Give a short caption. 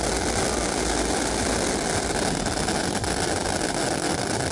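Ground-fired fountain fireworks (gerbs) jetting sparks with a steady, loud rushing hiss.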